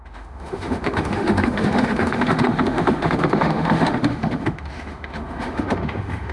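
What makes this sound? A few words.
speaker cabinet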